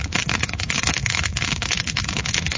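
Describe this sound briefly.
Kindling fire of wood shavings and twigs crackling as it catches.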